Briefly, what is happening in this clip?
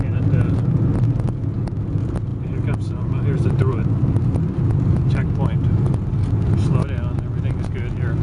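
Steady engine and road rumble heard from inside a moving car's cabin, with voices talking now and then over it.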